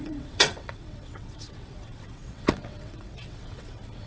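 A few sharp, short clacks of hard items being handled: two close together near the start and one more under three seconds in, with a brief murmur at the start.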